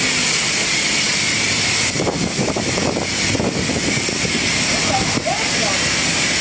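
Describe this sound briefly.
High-pressure spray wand at a self-serve car wash, its water jet hissing steadily against a car's body panels and wheel.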